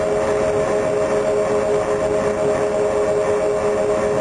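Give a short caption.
Twin brushless electric motors and propellers of a Multiplex TwinStar II RC plane running at a steady speed in flight, heard from a camera on the plane: a steady whine of several close pitches over a loud rush of wind.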